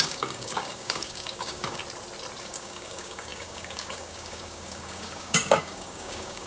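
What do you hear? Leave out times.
A utensil stirring and clinking against a pot of simmering pork pochero.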